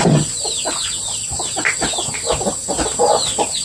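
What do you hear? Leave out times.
Chickens clucking on and off over a steady high hiss.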